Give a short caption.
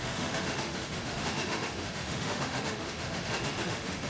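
Coal train hopper cars rolling past close by: a loud, steady rumble and rush of steel wheels on rail, with regular clicks as the wheel sets pass.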